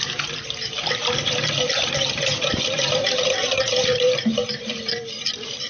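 Hand wire whisk beating eggs into warm milk in an enamel saucepan: a fast, continuous clatter of the wires against the pot with liquid sloshing.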